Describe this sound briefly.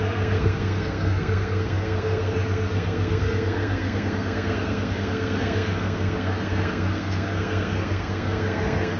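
Diesel engine of a heavy road-building machine running steadily under load, a constant low drone.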